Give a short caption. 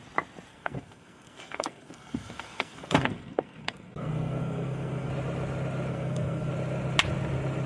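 A car's engine running as its tyre rolls slowly over plastic and rubber toys, with sharp plastic cracks and crunches as they are crushed, and a couple of loud noisy bursts in the later part.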